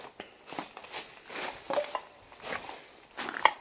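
Footsteps crunching over rubble and broken debris: an irregular run of crunches and scrapes, the sharpest a crunch near the end.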